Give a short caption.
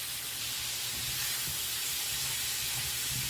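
Sliced smoked turkey sausage sizzling in a skillet, a steady frying hiss.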